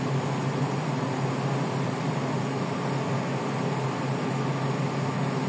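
Steady low machine hum with an even hiss over it, unchanging throughout.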